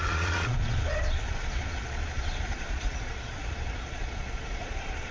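Motorcycle engine running under way amid street traffic, the sound changing abruptly a little under half a second in to a quieter, steady low engine rumble.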